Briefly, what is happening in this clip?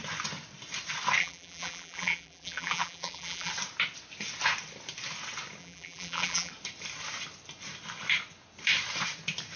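Hands mixing pieces of goat meat with chopped vegetables and seasoning in a mixing bowl: a long run of soft, wet clicks and squelches.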